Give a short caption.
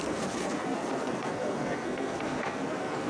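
Shallow river rushing steadily over rocks.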